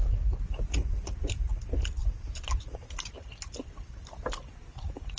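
Crispy deep-fried battered shrimp being bitten and chewed: a run of irregular crisp crunches, a few a second, over a low rumble.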